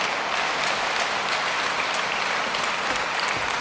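Audience applauding, steady and fairly faint.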